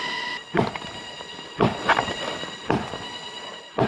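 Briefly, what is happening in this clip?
Chopping blows of a blade into the trunk of a dead, dried-out standing tree.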